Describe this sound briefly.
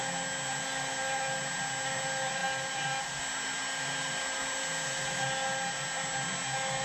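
CNC router spindle running steadily, a small bit routing an inlay pocket into end-grain hard maple: an even whine of several high tones over the hiss of cutting.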